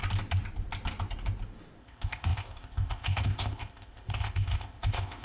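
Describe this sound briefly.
Typing on a computer keyboard.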